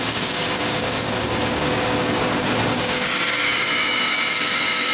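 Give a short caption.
Loud, steady hissing, rattling industrial noise of metal chips pouring off a conveyor into a steel bin.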